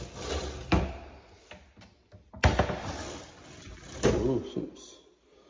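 Wooden kitchen cabinet doors and a drawer being opened and shut, with two sharp knocks about one second and nearly two and a half seconds in, and the drawer sliding between.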